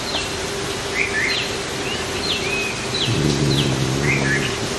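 Birds chirping outdoors: a string of short, high calls, each a quick downward sweep, repeating about every half second. About three seconds in, a low hum joins for a second and a half.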